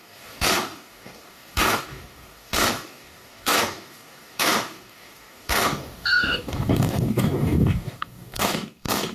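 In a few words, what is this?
gunshot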